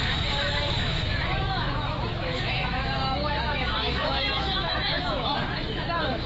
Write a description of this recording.
Walking in the market, Shopping Street